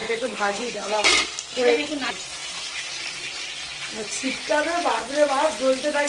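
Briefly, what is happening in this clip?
Chicken pieces sizzling as they fry in hot oil in a pan, a steady crackling hiss with a few sharp clicks. A voice sounds over it at times.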